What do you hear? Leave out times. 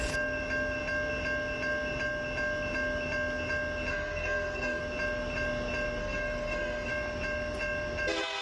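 Freight train of autorack cars rolling past with steady wheel-on-rail noise.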